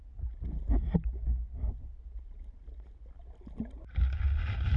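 Muffled underwater rumble with a few knocks as a hooked kokanee is reeled in. About four seconds in, the sound breaks the surface and is replaced by louder splashing as the fish thrashes at the boat.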